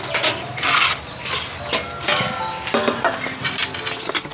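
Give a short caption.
Irregular knocks and clinks of a woven basket and a metal bowl being moved and set down on a wooden table, some with a brief metallic ring.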